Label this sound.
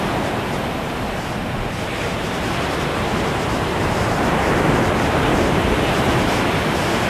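ocean surf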